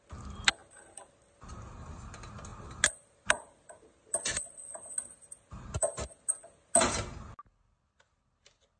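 A metal ladle clinks and scrapes against an aluminium pressure cooker while vegetables in liquid are stirred. Then a bowl knocks on the rim as carrot sticks are tipped in: a series of sharp clicks and knocks that stops about seven and a half seconds in.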